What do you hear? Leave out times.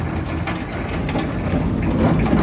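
Small caster wheels of a wheeled lectern rolling across a hard floor: a steady low rumble with many small clicks and rattles.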